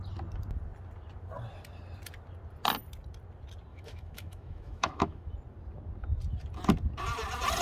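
Cordless DeWalt drill-driver driving a screw into the boat's gunwale for about a second, near the end, after a few sharp clicks and knocks from handling the tool and cable.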